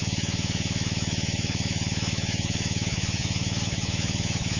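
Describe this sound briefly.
A water pump running steadily with a constant hiss of gushing water, drawing the pond down.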